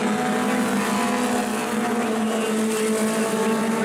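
Mini stock race cars' engines running together as the pack circles a dirt oval, a steady drone of several engines at race speed.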